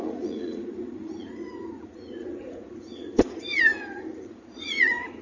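Kitten mewing: a series of short, high-pitched falling mews, the loudest two about two-thirds of the way in and near the end. A single sharp knock comes a little past the middle.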